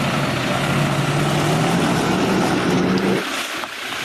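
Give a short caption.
Four-wheel-drive vehicle's engine running.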